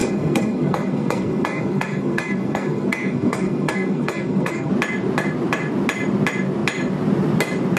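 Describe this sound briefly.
Blacksmith's hammer striking red-hot 1095 steel knife stock on an anvil.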